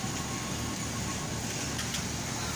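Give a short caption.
Electric rib-cutter machine running steadily: a constant low motor hum under an even rushing noise as its feed rollers and round blade turn.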